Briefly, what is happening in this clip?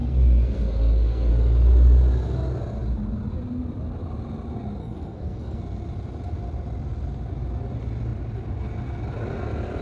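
Street traffic noise: a steady low rumble of road vehicles.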